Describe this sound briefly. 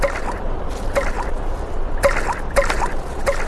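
Stones skipping across a lake.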